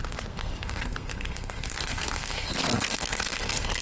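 Packaging crinkling and rustling in quick crackles as a parcel is unwrapped by hand, growing louder and busier about three seconds in.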